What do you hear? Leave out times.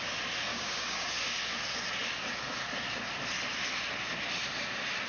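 Double-headed steam train, an A1 Pacific and a GWR King class 4-6-0, departing with its coaches. Loud, steady running noise of the working locomotives and the coach wheels rolling and clattering over the rail joints as the train passes.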